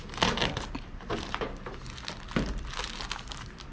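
Black plastic bag wrapped around an insulated flex duct crinkling and crackling irregularly as gloved hands grip it and cut it open with a utility knife.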